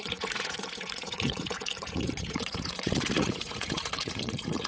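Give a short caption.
A thin stream of water from a hose pours steadily into a plastic tub while a parakeet bathes in it, flapping its wet wings and splashing, with a louder splash now and then.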